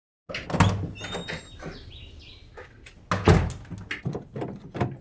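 A wooden door being worked open: clicks and rattles of its handle and latch, with two heavy thumps, one about a second in and another about halfway.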